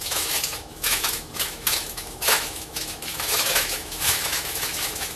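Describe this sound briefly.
Aluminium foil and the plastic sleeve of a flower bouquet crinkling in irregular bursts as the foil is worked loose from the stems.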